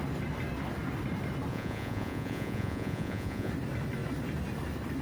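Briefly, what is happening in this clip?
Open-top freight gondola wagons rolling past, their steel wheels running on the rails with a steady, low rolling noise.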